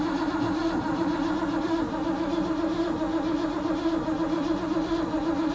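1979 Ford F-100's 302 V8 being cranked over steadily by the starter without firing. It is being turned over dry to pump oil up and build oil pressure, with no fuel in it yet.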